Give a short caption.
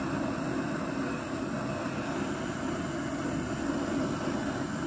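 Gas brazing torch burning with a steady hiss while it heats the copper joint between a refrigerator filter drier and its capillary tube for brazing.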